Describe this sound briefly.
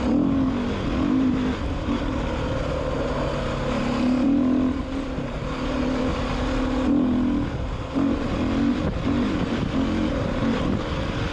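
KTM 450 dirt bike's single-cylinder four-stroke engine running under way, with wind noise over the microphone.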